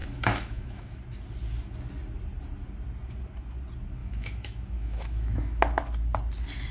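A deck of tarot cards being shuffled by hand, the cards sliding and snapping against each other in scattered clicks, over a low steady hum.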